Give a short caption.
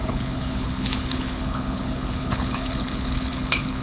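Crocodile meat skewers and prawns sizzling on a charcoal grill, a steady sizzle with faint scattered crackles and a steady low hum underneath.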